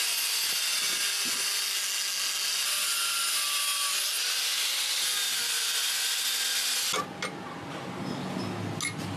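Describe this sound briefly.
Electric power tool running under load on steel, a bright hissing grind over a motor whine whose pitch wavers.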